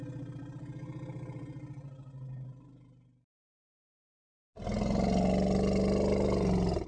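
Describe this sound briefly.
African forest elephant calling.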